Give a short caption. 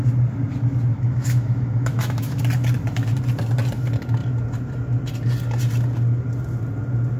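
A crumpled foil ball being batted by kittens, crinkling and skittering across a tiled floor in scattered light clicks and rustles.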